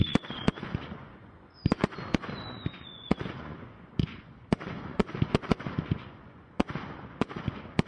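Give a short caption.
Fireworks display.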